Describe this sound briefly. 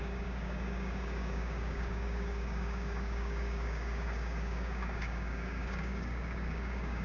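Skid steer's engine running steadily with a deep rumble and a steady droning hum whose pitch shifts slightly now and then.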